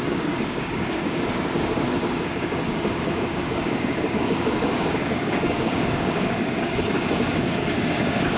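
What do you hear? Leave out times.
Heavy diesel machinery running hard: a Volvo crawler excavator's engine working and its steel tracks clanking as it travels across the mud, with the stuck truck's engine under throttle.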